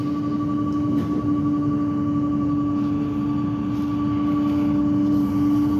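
Engine of a Peterbilt New Way garbage truck running at a steady raised speed, a constant drone with a steady higher whine over it.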